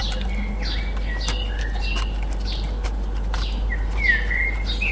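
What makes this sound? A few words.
bird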